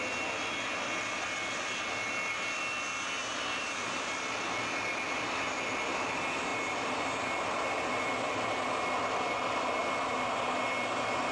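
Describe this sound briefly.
F-16 fighter's jet engine idling: a steady high-pitched whine over a constant rush of exhaust noise.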